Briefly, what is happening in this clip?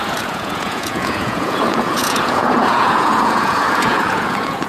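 Noise of a bicycle being ridden: wind on the microphone and tyres rolling over pavement, with car traffic passing, in several louder swells.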